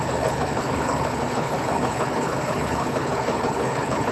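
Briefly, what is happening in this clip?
Turret lathe running steadily under power, a continuous mechanical drone with a thin steady whine on top.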